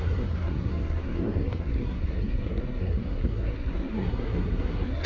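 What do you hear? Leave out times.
Steady wind rumble on a bike-mounted GoPro's microphone while riding in car traffic.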